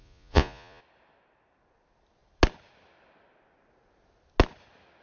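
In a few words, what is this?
revolver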